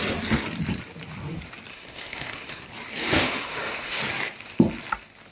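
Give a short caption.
Clear plastic packaging bags crinkling and rustling as parts are handled inside a cardboard box.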